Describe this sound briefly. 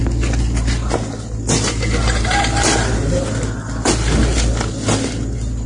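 A hoe scraping and chopping at dry, littered ground in irregular strokes.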